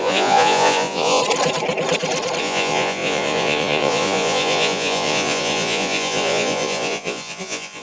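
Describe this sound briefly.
Pfaff embroidery machine stitching a patchwork piece down in the hoop. A few short clicks come first.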